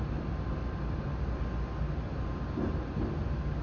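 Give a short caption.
Nankai 8300 series electric train with a Hitachi SiC VVVF inverter, heard from inside the car.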